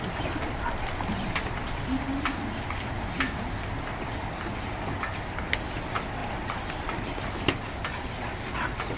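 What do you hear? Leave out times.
Steady hiss of light rain, with irregular sharp ticks of drops hitting something close by.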